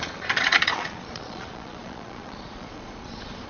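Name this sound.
oil dipstick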